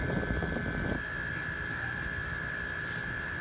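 Refrigeration condensing unit running: steady machine hum and fan noise with a constant high whine, the low rumble heavier in the first second, fading near the end.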